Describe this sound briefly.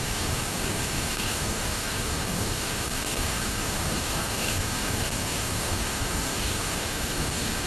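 Steady, even static hiss with faint steady tones underneath and a few brief clicks.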